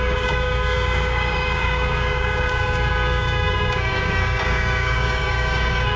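Ford Cortina Mk3 engine running, heard from inside the cabin as the car moves slowly: a steady low drone with a whine above it, the pitch shifting about three and a half seconds in.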